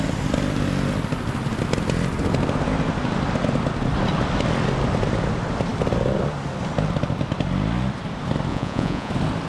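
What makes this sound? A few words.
motorcycle engine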